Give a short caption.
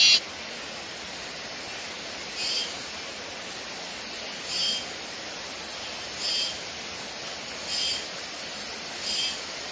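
Insects chirping.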